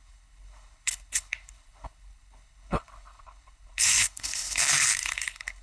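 A few light clicks, then a matchstick head scraped across a matchbox striker strip: a short rasp about four seconds in, then a longer, louder one as the match flares alight with a fizz.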